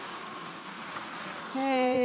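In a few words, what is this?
skiing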